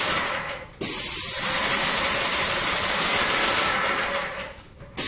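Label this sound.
paint sprayer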